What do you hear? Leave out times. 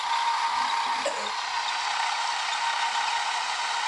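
A tractor's diesel engine running steadily under load, with a constant metallic rattle and clatter from the machinery.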